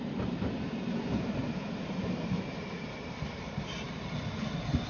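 Streetcar rolling in on the rails and slowing to a stop beside the platform, a low rumble throughout. A faint high whine comes in as it slows, and there is a single sharp knock near the end.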